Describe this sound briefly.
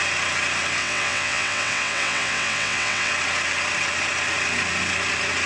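TL20 metal lathe running steadily while a carbide insert tool turns a metal ball knob, a steady high whine over the motor's hum.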